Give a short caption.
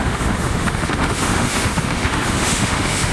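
M8 diesel locomotive running at speed, its engine giving a heavy low drone mixed with rolling noise and wind buffeting the microphone.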